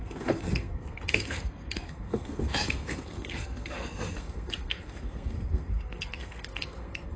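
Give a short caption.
Steel monitor-stand arm being handled and lifted out of its moulded pulp packaging: scattered metallic clinks, knocks and scrapes.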